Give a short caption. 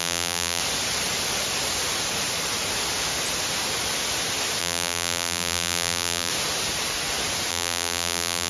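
Pen Pych waterfall pouring down a rock face: a steady, even rush of falling water.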